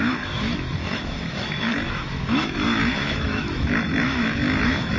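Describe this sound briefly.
2005 Yamaha YZ450F's single-cylinder four-stroke engine ridden hard on a motocross track, revving up and down as the throttle opens and closes.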